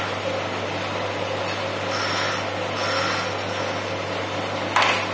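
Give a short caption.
Wood lathe running with a steady hum while a hand-held turning tool cuts a spinning spindle of pale wood.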